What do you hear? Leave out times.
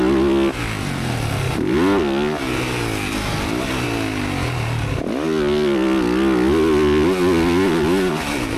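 Dirt bike engine ridden hard around a motocross track.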